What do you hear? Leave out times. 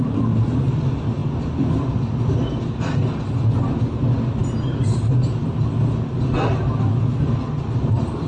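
Passenger train coach rolling slowly out of a station, heard from the open doorway: a steady low rumble with a few sharp clacks as the wheels pass over rail joints.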